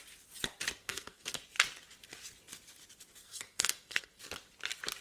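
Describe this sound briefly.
A tarot deck being handled as cards are drawn off the top: irregular snaps, flicks and slides of card stock.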